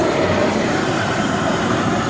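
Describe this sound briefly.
Eel fillets sizzling on a hot gas-fired griddle, a loud, steady hiss with a continuous roar beneath it.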